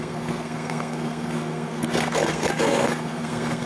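Rustling and scraping of a mink vest's lining and fur being handled and smoothed on a sewing-machine table, in a few irregular bursts about two to three seconds in, with a short click near the end, over a steady low hum.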